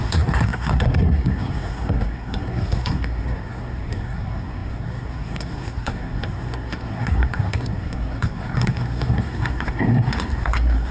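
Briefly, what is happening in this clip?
Plastic packaging bags and wrapping being handled by hand on a table: irregular crinkling and rustling of thin plastic, with small taps and clicks as items and stickers are pressed and set down.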